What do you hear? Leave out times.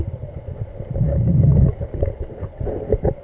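Underwater sound through an action camera submerged in a diving pool.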